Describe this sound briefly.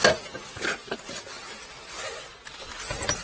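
Handling noise from hands in work gloves and a padded jacket working among heating pipes: rustling and small knocks.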